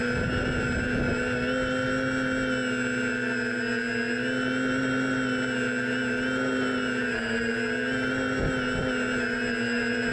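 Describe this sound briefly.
Hexacopter's six brushless motors and propellers whining steadily, heard from a camera mounted on the frame, with several tones that waver slightly in pitch as the throttle changes.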